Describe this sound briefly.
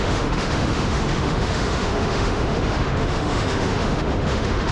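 Wind rushing over the microphone of a motorcycle riding at speed, with a faint engine note underneath that slowly rises and falls in pitch.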